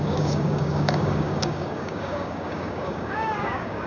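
One short, high-pitched call near the end, rising then falling in pitch, over faint background ambience with a low steady hum in the first second and a half. It is most likely an animal's cry.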